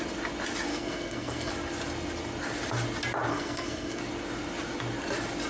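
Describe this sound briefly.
Fingers rubbing and squeezing crumbly rice-flour dough against a stainless steel bowl, with scattered scrapes and a few sharp clinks of the bowl.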